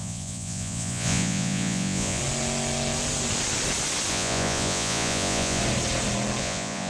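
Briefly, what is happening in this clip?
Dragster engines idling steadily at the starting line.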